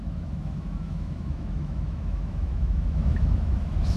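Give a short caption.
Strong typhoon wind gusting at an open window.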